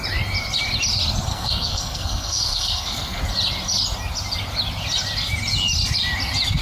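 Outdoor ambience of several small birds chirping and twittering over a low background rumble, with a couple of faint low thuds near the end.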